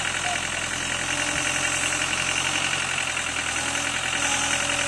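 Land Rover Discovery 300Tdi's 2.5-litre four-cylinder turbodiesel idling steadily.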